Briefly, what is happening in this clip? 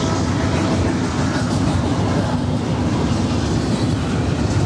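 Double-stack intermodal container train rolling past: a steady, loud rumble of steel wheels on rail, with repeated clicks from the wheels running over the track.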